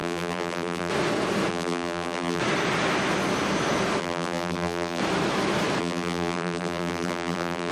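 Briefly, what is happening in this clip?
Heat shrink-wrapping tunnel's blower running: a steady, even rush of air with a low hum underneath.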